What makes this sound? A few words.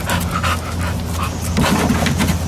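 dog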